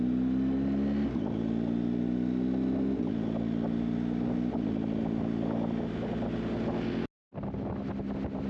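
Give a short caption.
Motorcycle engine accelerating through several upshifts, its pitch climbing and dropping back at each gear change. After a brief cut it runs at a steady cruising speed, with wind rushing over the microphone.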